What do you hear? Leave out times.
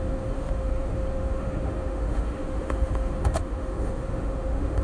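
Steady background hum of the recording setup, a constant tone over a low rumble.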